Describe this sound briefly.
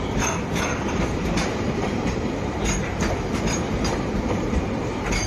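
Goods train's freight wagons rolling past close by, the wheels clattering in a steady run of knocks over the rail joints.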